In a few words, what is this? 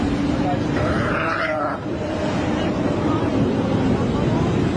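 sea lion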